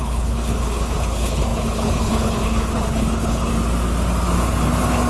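Diesel engine of a Sri Lanka Railways Class S14 diesel multiple unit running at low speed as the train approaches, a steady engine hum with one held tone, growing slightly louder near the end as it draws close.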